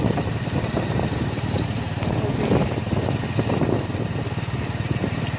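Motorcycle engine of a tuk tuk running steadily as it drives along, a fast low pulsing, with irregular knocks and rattles over it.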